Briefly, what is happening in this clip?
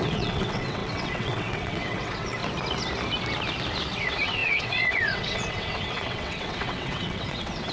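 Birds chirping and singing at dawn.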